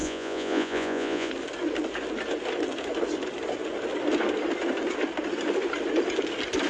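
An advancing lava flow engulfing a burning house: continuous crackling and clattering, with many small sharp cracks over a steady rushing noise.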